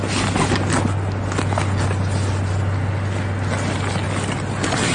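Clothes and a soft black bag being pressed and pushed by hand into a packed suitcase: rustling of fabric with a few soft knocks, over a steady low hum.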